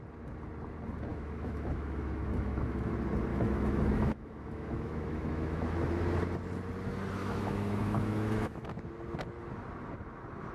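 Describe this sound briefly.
Car driving along a street: steady engine and road rumble, with the engine's pitch slowly rising and falling as it speeds up and eases off.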